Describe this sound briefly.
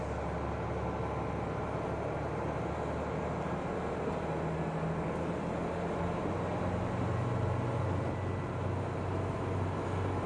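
KiHa 200 series diesel railcar heard from the cab as it pulls away.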